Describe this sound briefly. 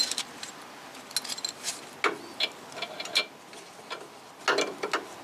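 Metal hand tools clicking and clinking against rusty brake hardware at the caliper and rotor: irregular sharp clicks with a few short bursts of rapid ticking, like a ratchet being worked.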